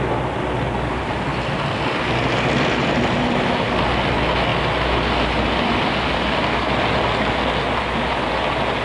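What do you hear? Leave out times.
Model freight train running past on the layout track.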